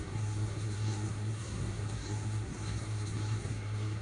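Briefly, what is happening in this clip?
Kitchen knife blade being stroked back and forth across a wet 4000-grit water stone with a slurry on it.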